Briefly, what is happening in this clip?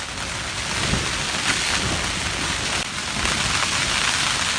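Heavy rain and gusting wind beating on a polycotton canvas tent, heard from inside.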